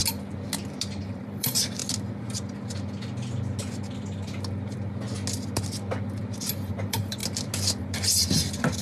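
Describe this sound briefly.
Hand-held RJ45 crimping tool being worked: scattered clicks, snaps and scrapes of its metal jaws and stripping blade as a network cable is stripped and an 8P8C modular plug crimped, over a steady low hum.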